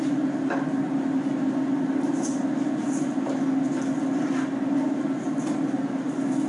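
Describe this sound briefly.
Scattered metal clanks and knocks as steel clamps are loosened and taken off a tacked steel frame, over a steady electrical hum from the arc welder.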